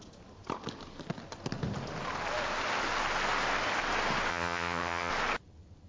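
Tennis ball struck by rackets a couple of times, then a stadium crowd applauding the end of the rally. The applause cuts off abruptly about five and a half seconds in, leaving quiet court sound.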